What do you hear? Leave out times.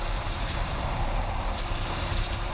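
Aprilia RS 50 with a Minarelli AM6 two-stroke engine and an 86cc aluminium kit, running hard at a steady pitch at road speed, mixed with heavy wind noise on the microphone.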